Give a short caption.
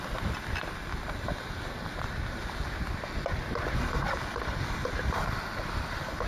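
Wind buffeting the microphone and surf, over onion and tomato frying in olive oil in a metal pan, with a spatula clicking and scraping against the pan now and then.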